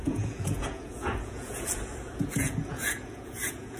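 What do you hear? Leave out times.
Green plantain being peeled: irregular crisp snaps and scrapes as the thick peel is cut and torn away from the fruit.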